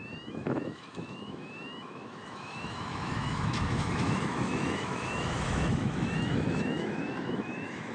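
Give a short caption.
Two A-10 Thunderbolt IIs' General Electric TF34 turbofan engines running up and rolling for a pair take-off.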